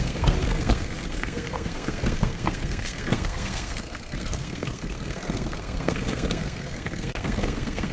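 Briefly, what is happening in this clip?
Mountain bike rolling down a rough dirt trail strewn with leaves and rocks: a steady rush of tyre and wind noise, with frequent clicks and rattles from the bike over bumps and several sharper knocks.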